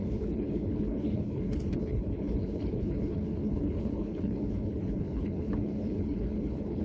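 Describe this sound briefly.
Cabin noise of an Airbus A321neo with CFM LEAP-1A engines in the climb just after takeoff: a steady low engine drone with a few steady hum tones, heard inside the passenger cabin.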